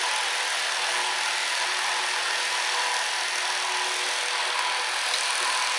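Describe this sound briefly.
Small 12-volt fan running off a mower's power socket: a steady airy whir with a faint motor hum.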